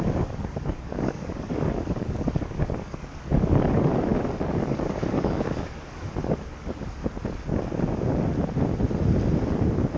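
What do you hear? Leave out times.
Wind rumbling on the microphone, rising and falling in gusts, over sea water washing and lapping around a kayak.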